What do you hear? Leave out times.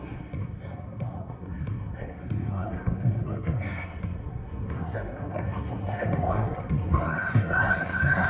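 A basketball dribbled several times on a hardwood gym floor, with the voices of spectators chattering around it in the gym.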